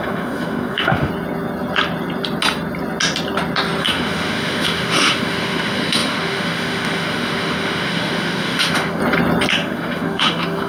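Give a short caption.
Close-up eating of fried chicken by hand: mouth sounds of chewing, with a string of sharp, wet clicks and smacks at irregular intervals. A steady low hum runs underneath.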